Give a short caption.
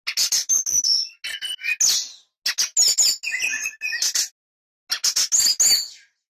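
Male brown-chested jungle flycatcher singing loudly.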